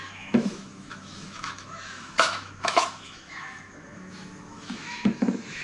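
Plastic handling clicks and knocks as drone flight batteries are taken out of the charging hub and set down on the table: a few separate clicks, the sharpest two about halfway through and another pair near the end.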